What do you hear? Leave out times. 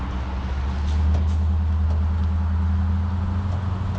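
Pickup truck driving on the road while towing a loaded firewood trailer.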